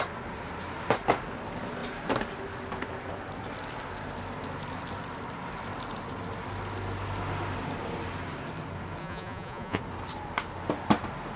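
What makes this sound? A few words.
utensils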